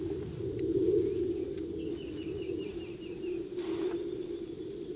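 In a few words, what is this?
bird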